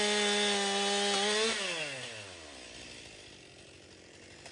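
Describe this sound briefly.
Stihl two-stroke gasoline chainsaw running at high revs.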